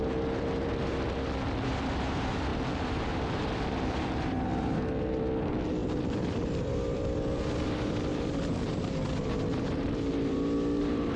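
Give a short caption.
Superbike engine running hard at speed, its pitch rising and falling with the throttle, over a thick rush of wind noise.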